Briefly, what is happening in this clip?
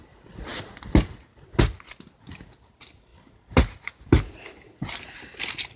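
Paper being torn and crumpled by hand in short, irregular rustles, with a few sharp knocks.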